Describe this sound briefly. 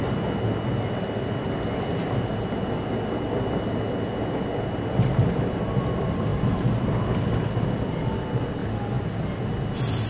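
New York City Subway C train running and slowing into a station, heard from inside the front car.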